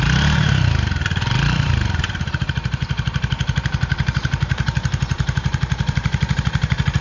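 Mutt Razorback 250cc's air-cooled four-stroke single-cylinder engine being revved up and down in a few throttle blips, then settling about two and a half seconds in to a steady idle with an even, pulsing beat.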